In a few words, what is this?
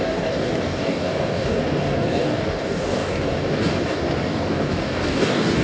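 freight train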